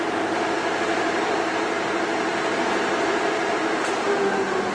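Leblond Regal 26-inch heavy-duty lathe running with nothing in the chuck, its headstock gearing giving a steady hum made of several steady tones.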